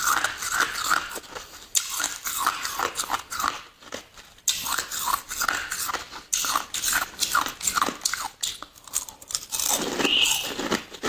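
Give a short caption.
Crushed ice being bitten and crunched between the teeth: a close, continuous run of sharp, brittle crunches.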